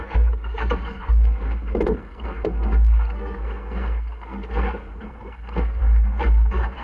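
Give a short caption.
Optimist sailing dinghy under way: water splashing and slapping against the small hull, with wind gusting on the microphone and scattered knocks from the boat's fittings.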